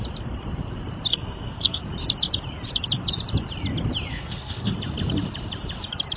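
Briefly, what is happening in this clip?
Birds chirping over a low background rumble.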